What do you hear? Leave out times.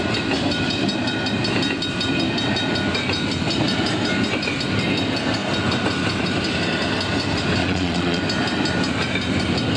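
Freight train cars rolling past close by: a steady, unbroken rumble and rattle of steel wheels on the rails.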